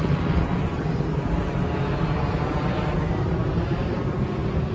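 Helicopter running steadily, a continuous engine drone with a rapid low rotor chop.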